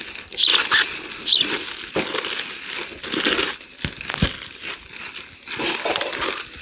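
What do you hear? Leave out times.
Thin clear plastic bags crinkling and rustling as pieces of fried pastry are packed into them by hand.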